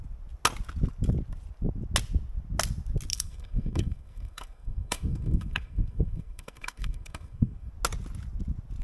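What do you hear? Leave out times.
Axe splitting firewood rounds.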